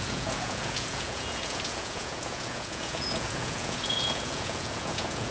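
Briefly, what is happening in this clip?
Heavy rain pouring down on paving and parked vehicles: a steady, dense hiss full of fine drop ticks.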